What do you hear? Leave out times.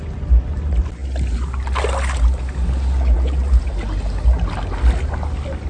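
Double-bladed kayak paddle dipping and pulling through calm water.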